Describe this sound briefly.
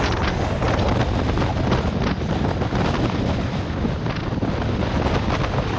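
Heavy wind buffeting on the camera microphone at downhill skateboarding speed, mixed with the rumble of skateboard wheels rolling on asphalt, with frequent short crackles throughout.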